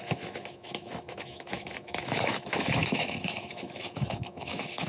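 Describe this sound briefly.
A sheet of letter paper being folded and creased by hand: crinkling and rustling, coming in bursts with quieter stretches between.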